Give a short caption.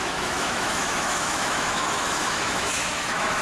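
Ice hockey play: a steady hiss of skates on the ice over rink noise, broken by sharp clacks of stick and puck.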